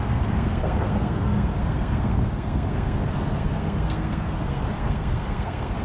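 Steady low rumble of wind buffeting the microphone, with a faint brief click about three and a half seconds in.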